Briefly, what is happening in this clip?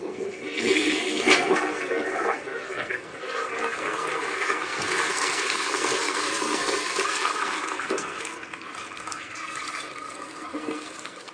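Kohler Memoirs toilet with Ingenium flush flushing.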